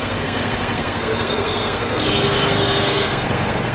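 Vehicle engine and street traffic noise, steady throughout, with a steady tone sounding for about a second just past the middle.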